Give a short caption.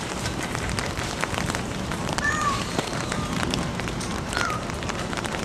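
Calico cat giving short meows, about nine spread through, over a steady hiss of rain.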